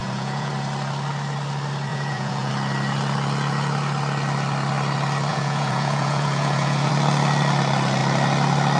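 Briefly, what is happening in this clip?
Prinoth Everest snow groomer approaching, its diesel engine running with a steady low drone that grows steadily louder, along with rising track and machine noise.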